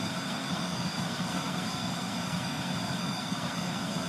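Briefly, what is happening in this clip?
Camping fan heater running at full power: a steady, even hum with faint high tones above it.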